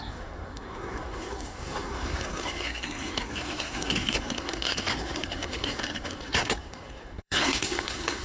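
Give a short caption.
Footsteps through dry grass and undergrowth: faint crackling and rustling, with twigs snapping underfoot.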